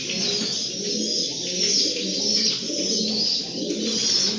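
Domestic pigeons cooing, low and overlapping.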